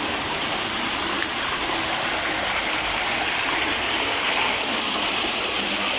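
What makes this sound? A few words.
stream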